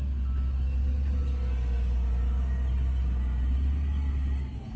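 Heavy diesel engine of a wheel loader running with a steady deep drone, shifting down in pitch and dipping in level near the end.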